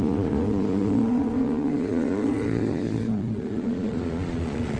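Motor vehicle engine running loud and close, a steady pitched hum whose pitch slides lower after about two and a half seconds.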